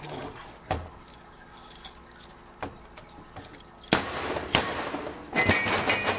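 Scattered metal clinks and taps as a steel setup bearing is worked down over a differential pinion shaft, a snug fit. About five and a half seconds in, a fast, even mechanical rattle starts up and keeps going.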